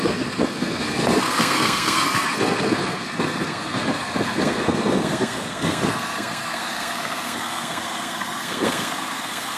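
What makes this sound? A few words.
light aircraft engine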